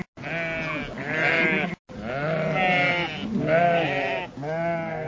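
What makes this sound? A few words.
sheep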